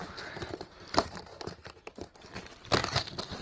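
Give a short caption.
A cardboard parcel being torn open by hand, with its packaging crinkling and rustling in irregular bursts and sharp clicks.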